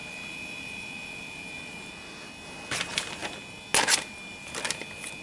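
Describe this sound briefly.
Scattered light clicks and taps of a hard drive's controller circuit board and its connector being handled by hand.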